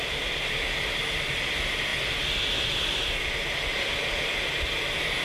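Steady rush of air over an unpowered ASK 13 glider's canopy, heard from inside the cockpit, with a hiss and a low rumble, as the glider flies its landing approach at 60. A single short knock about four and a half seconds in.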